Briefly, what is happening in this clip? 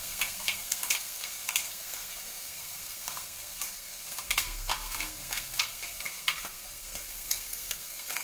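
Ground onion paste sizzling in hot oil and spices in an aluminium kadai as it is tipped in from a pot, with frequent clicks and scrapes of utensils against the metal.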